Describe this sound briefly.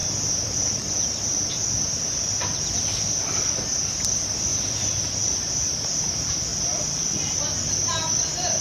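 A steady, high-pitched chorus of insects.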